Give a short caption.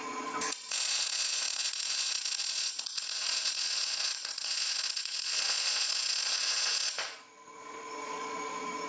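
Wire-feed welder arc running on galvanized EMT conduit.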